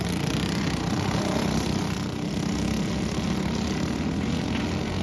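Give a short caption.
Engines of several winged dirt-track racing karts at race speed.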